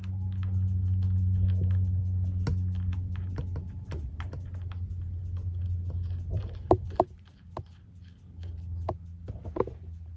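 A bolt being turned by hand into a freshly installed Helicoil thread insert in an aluminium engine part held in a vise, to test the repaired thread: a run of small light metal clicks and ticks, a few sharper ones near the end. A steady low hum sits under it, strongest in the first few seconds.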